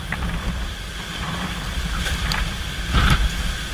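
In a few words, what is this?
wind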